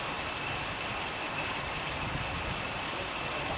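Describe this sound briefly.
Heavy rain pouring onto a paved street and parked cars, a steady hiss, with a few brief low thumps along the way.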